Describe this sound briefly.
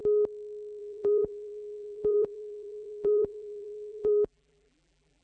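Television news tape countdown leader.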